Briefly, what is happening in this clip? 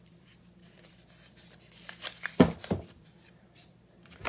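Paper and clear sticky tape being handled: printed paper sheets rustle and crinkle as they are folded around a fingerboard ledge, and tape is pulled and torn off a dispenser. These come as short rips at irregular intervals.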